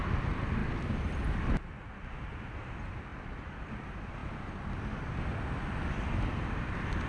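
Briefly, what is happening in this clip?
Steady low wind noise on the microphone of a bicycle-mounted Manta MM355 action camera while riding, with car traffic swelling past on the road alongside.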